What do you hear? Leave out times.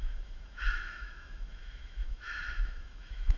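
A person walking steadily over rough grassland.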